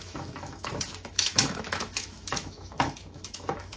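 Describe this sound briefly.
Tarot cards handled and shuffled by hand.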